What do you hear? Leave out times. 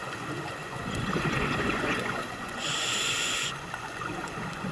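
Scuba breathing heard underwater through a camera housing.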